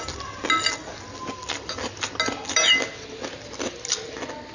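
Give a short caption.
Metal fork and spoon scraping and clinking against a ceramic plate while gathering up fried noodles.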